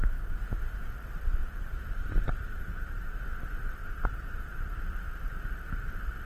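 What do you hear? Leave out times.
Steady low rumble of wind and surf on the camera microphone, with a constant faint high whine and scattered small clicks and taps.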